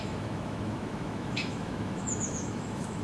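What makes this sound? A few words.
rooster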